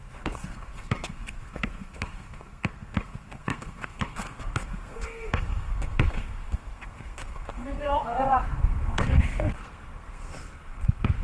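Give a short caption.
Basketball bouncing on an outdoor hard court during one-on-one play: sharp, irregular dribble thuds with sneaker steps, and a few short calls from the players.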